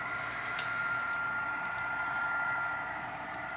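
Model train running on the layout: a steady whirring hum with a faint, even high whine under it, easing slightly near the end. A single sharp click comes about half a second in.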